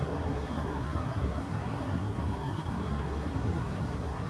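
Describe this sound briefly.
Steady road noise inside the cabin of a moving car: a continuous low rumble of tyres and engine.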